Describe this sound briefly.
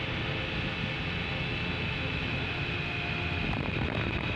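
Steady wind rush and road noise from a motorcycle riding at moderate speed, with the Triumph Tiger Sport's three-cylinder engine running evenly underneath, heard through a bike-mounted action camera.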